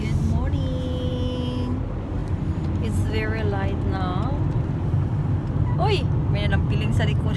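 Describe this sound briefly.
Steady low rumble of a car driving, heard from inside the cabin, with short snatches of voices over it.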